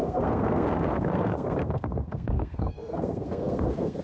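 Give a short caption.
Wind buffeting the microphone, loud and coming in gusty surges.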